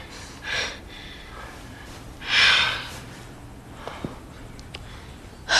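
A woman crying without words: three sharp, breathy gasps and sighs a few seconds apart, the loudest about two and a half seconds in, over faint room hum.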